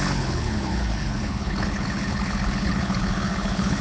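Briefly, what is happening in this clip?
2017 Hino J08E-WU turbocharged 7.6 L diesel engine idling.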